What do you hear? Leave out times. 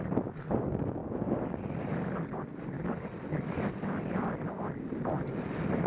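Wind rushing over the microphone of a body-mounted camera on a fast downhill mountain bike run, with the tyres rumbling over a dry, loose dirt trail. The bike rattles and knocks sharply over bumps and roots throughout.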